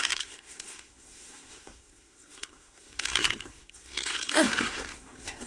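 Straw bedding rustling and crunching in three bursts, the loudest about three and a half to four and a half seconds in.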